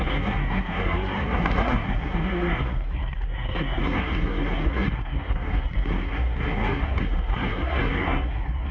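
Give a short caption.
Dirt bike engine running hard and revving up and down while riding a rough trail, over a heavy low rumble of wind on the microphone.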